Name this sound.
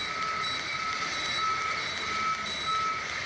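reversing alarm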